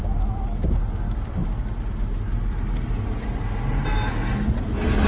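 Steady low rumble of wind and road-vehicle noise, swelling to its loudest near the end as a vehicle comes close.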